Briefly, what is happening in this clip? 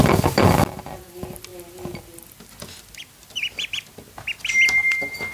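Ducklings peeping in short high calls, often two or three in quick succession, while they peck crumbled food from a ceramic plate, their bills clicking and tapping against the plate.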